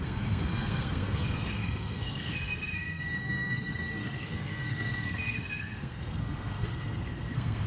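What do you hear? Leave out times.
Double-stack intermodal well cars of a Norfolk Southern freight train rolling through a sharp curve: steel wheels squealing against the rail in high tones that shift and come and go, over a steady low rumble of wheels on track.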